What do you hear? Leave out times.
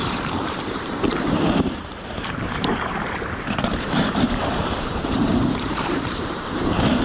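River water rushing and splashing around a kayak as it is paddled through whitewater.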